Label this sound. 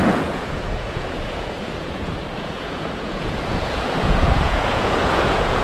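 ocean waves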